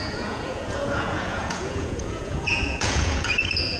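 Badminton players' court shoes squeaking on a hardwood gym floor: several short, high squeaks in the last second and a half, with a sharp smack about three seconds in, over the echoing chatter of a busy hall.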